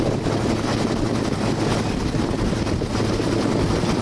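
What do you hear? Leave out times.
Helicopter hovering close overhead.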